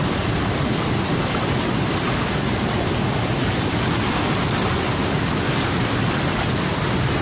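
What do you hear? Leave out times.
Whitewater river rapids rushing over boulders: a steady, unbroken wash of water noise.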